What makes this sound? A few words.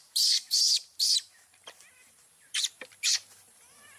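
monkey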